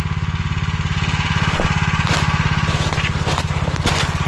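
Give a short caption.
Motor Sich engine idling steadily.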